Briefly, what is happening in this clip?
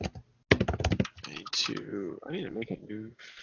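Typing on a computer keyboard: irregular runs of key clicks.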